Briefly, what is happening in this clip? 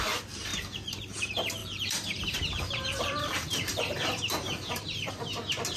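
Loose domestic chickens clucking, with many short, high, falling chirps repeating throughout.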